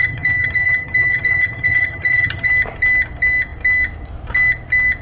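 EG4 6000EX-48HV inverter's front-panel keypad beeping at each button press as its settings menu is scrolled: short, identical beeps about three a second, a brief pause a little over three and a half seconds in, then a few more. A steady low hum lies underneath.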